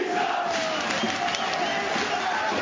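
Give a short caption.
Large stadium crowd of football supporters chanting and singing together, a dense mass of voices with a wavering sung line.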